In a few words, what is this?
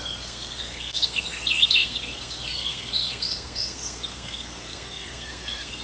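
bird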